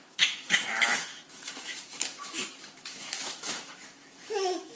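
A baby's breathy, excited giggles and squeals, with a short squeal falling in pitch near the end.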